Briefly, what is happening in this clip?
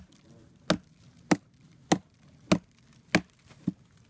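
A straight-bladed plastun knife chopping into an oak log that is rotten in places.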